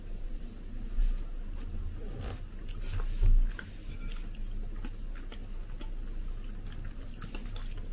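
People chewing mouthfuls of soft microwaved ready meal, with light clicks of forks against ceramic bowls. A louder low thump comes about three and a half seconds in.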